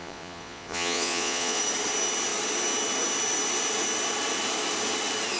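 Bagless upright vacuum cleaner switched on after a couple of knocks, its motor whining up to speed and running steadily, then switched off near the end, the whine falling as it winds down.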